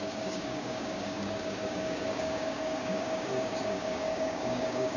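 Palomar StarLux laser console running: a steady mechanical hum with a constant mid-pitched whine.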